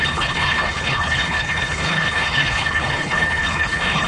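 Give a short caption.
Oliver Bale Master stationary baler running while being fed straw: a steady mechanical clatter with a regular low pulse and a constant high-pitched whine.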